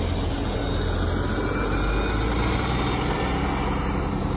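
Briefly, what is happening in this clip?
Street traffic with a city bus and cars passing close, a steady low engine and tyre rumble that swells and fades.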